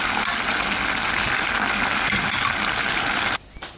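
A pot of rice, carrots and broth simmering with a steady bubbling hiss while a wooden spoon stirs it, with a few sharp clicks. The sound cuts off suddenly near the end.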